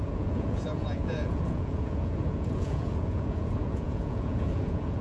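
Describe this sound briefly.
Steady road and engine noise inside a delivery truck's cab while it is being driven.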